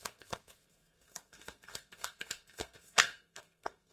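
A tarot deck being shuffled by hand: a quick, irregular run of card flicks and swishes, with one louder swish about three seconds in.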